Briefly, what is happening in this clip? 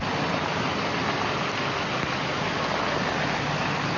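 Pickup truck engine pulling a loaded flatbed trailer past at low speed, its note stepping up and down in pitch as it moves off.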